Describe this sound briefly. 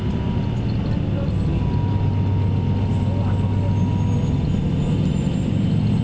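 Interior sound of a Mercedes-Benz Citaro C2 K city bus under way: its OM936 straight-six diesel drones steadily through a ZF Ecolife automatic gearbox, with a faint high whine.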